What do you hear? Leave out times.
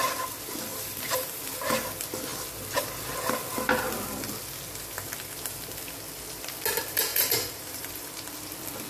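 Chili paste with shallots, garlic and tomato pieces sizzling in a nonstick wok, with a steady frying hiss under the scrape of a spatula stirring it. The spatula knocks and clicks against the pan now and then.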